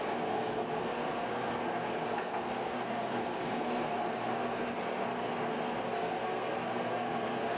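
Blower of a dryer-vent pressure test rig running steadily, pushing air out of an open metal duct after the vent hood has been lifted off: a constant rush of air with a steady hum of a few tones underneath.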